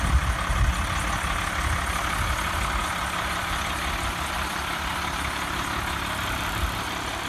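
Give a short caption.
Fire truck's diesel engine idling steadily.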